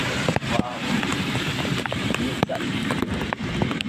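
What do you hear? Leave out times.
Wind buffeting and rain striking the microphone of a camera moving along a wet road, with many small crackling clicks over a steady low rumble.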